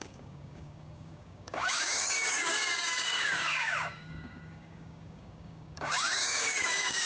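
DeWalt Flexvolt 60V DCS575 cordless circular saw run free in the air without cutting. Twice the motor spins up with a rising whine, runs for about a second and a half, then winds down once the trigger is let go.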